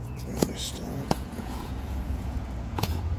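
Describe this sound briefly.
Camera and tripod being handled and set down.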